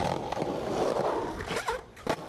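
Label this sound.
skateboard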